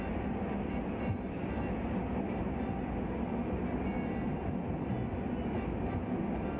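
Steady road and tyre rumble heard inside a car's cabin as it drives along a highway.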